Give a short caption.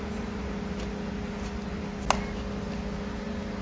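A small screwdriver working the tiny outer case screws of a Sony WM-R2 Walkman cassette player: a few sharp clicks of metal on the casing.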